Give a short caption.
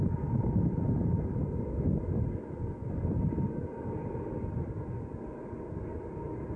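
Low, steady rumble of a distant Southern Pacific diesel-hauled freight train working upgrade, mixed with wind buffeting the microphone.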